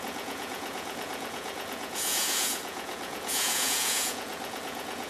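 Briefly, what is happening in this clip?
Stuart triple expansion model steam engine running under steam, a fast even mechanical clatter from its cranks and valve gear.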